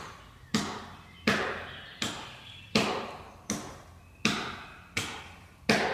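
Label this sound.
knocking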